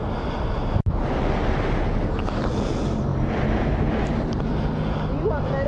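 A motorcyclist breathing heavily right at his helmet-mounted microphone after being knocked down in a crash, over a steady rush of mic noise and passing traffic. The sound cuts out for an instant about a second in.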